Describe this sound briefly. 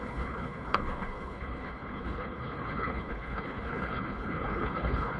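A Honda CBF 125 motorcycle riding along, its single-cylinder engine running under a steady rush of wind and road noise.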